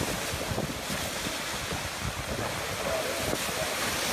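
Storm surf breaking and churning against rocks in a nor'easter, with strong wind buffeting the microphone. A brief thump about three and a half seconds in.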